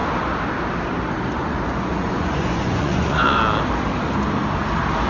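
Steady city road traffic, cars running along a wide avenue, with a brief high, wavering tone a little past halfway through.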